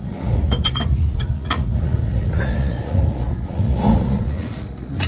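A few light metallic clicks from a wrench handled at the PTO solenoid, over a steady low rumble.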